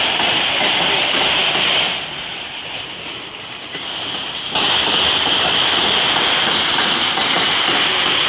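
CSX autorack freight cars rolling past, their steel wheels on the rails making a loud, high rushing noise. The noise eases for a few seconds partway through, then comes back at full strength.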